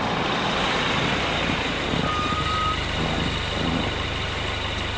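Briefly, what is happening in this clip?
A car rolling in over packed snow and pulling up: engine running with tyre noise on the snow.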